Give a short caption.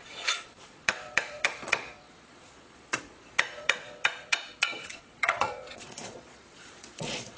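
Hand tools and metal parts clinking, clicking and knocking as a gasoline generator's alternator is taken apart: connectors unplugged, a socket wrench on a long extension turning out the through-bolts, and the housing worked off the stator.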